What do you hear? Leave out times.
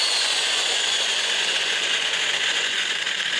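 Electric paddle mortar mixer (about 1800 W) running unloaded, out of the mortar, on a portable power station's AC output.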